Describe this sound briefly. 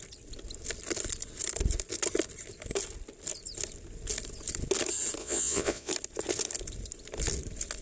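Eurasian tree sparrows pecking and rummaging through sunflower seeds and grain in a plastic-bottle feeder: a dense, irregular run of small clicks and rustles as seeds and husks rattle against the plastic.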